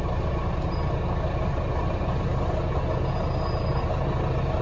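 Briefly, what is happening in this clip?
Bus engine and running gear heard from inside the passenger saloon while the bus moves along.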